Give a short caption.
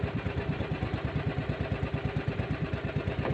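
Outrigger fishing boat's engine running steadily at an even, unchanging speed, with a few short clicks over it.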